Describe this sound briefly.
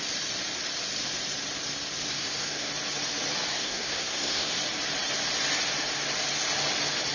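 Steady hiss of a 1000 W Senfeng fiber laser cutting head's assist-gas jet as it cuts 5 mm stainless steel plate, with a low steady hum beneath.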